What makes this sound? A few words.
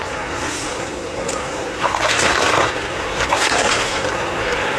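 water splashing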